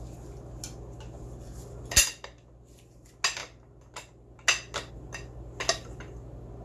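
Metal-on-metal clicks and clanks from an old Iver Johnson Champion single-barrel break-action shotgun as it is handled and its barrel is worked loose from the receiver during disassembly. There are about half a dozen sharp knocks, the loudest about two seconds in.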